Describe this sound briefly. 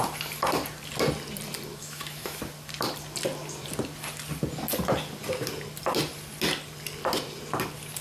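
Metal fork stirring fried potato slices into beaten egg in a glass bowl.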